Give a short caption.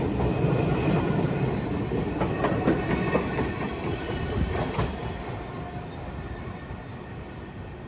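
New York City subway train running through the station, its wheels clicking over rail joints.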